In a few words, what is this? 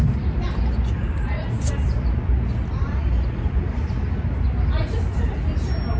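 background rumble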